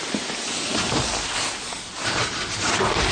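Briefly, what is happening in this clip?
Rustling and scraping handling noise, with cloth brushing close to the microphone as the handheld camera is moved about.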